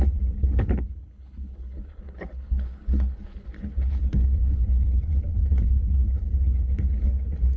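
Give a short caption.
Low wind rumble buffeting the microphone of a camera carried along a forest dirt path, dropping away briefly a few times, with irregular crunching footsteps and twig snaps underfoot.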